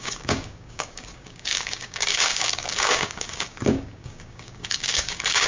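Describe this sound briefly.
Foil trading-card packs being torn open and crinkled by gloved hands.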